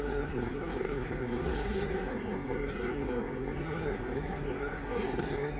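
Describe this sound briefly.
Steady electrical hum with several constant tones from a space heater that was knocked over and broken, with a few faint knocks now and then.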